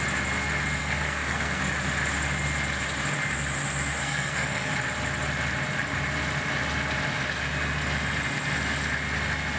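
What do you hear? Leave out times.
Heavy diesel farm machinery running steadily: a Ploeger self-propelled pea harvester working the field, its engine hum unbroken.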